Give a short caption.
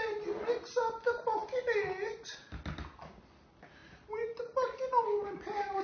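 A man's voice in four short phrases. Between and after them comes a continuous scratchy rustle of a utensil and hand mixing a dry almond-flour and sugar paste in a plastic bowl.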